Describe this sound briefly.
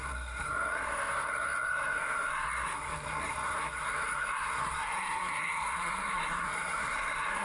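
Two-stroke racing kart engine heard from onboard, revving up along the straights and dropping sharply off the throttle into the corners.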